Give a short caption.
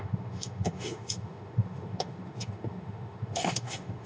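Small cardboard puck boxes being handled and unpacked by hand: scattered taps, knocks, scrapes and rustles of card and packing.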